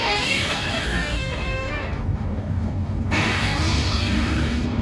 Sound effects > Objects / House appliances
Two, long door creaks. Recorded at Mike's Pizza and Grill.